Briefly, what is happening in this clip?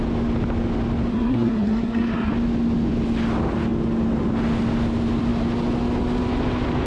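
2022 Yamaha VX Cruiser HO WaveRunner under way at steady speed, its engine and jet drive making a steady drone with one held tone. Wind buffets the microphone and spray hisses off the hull.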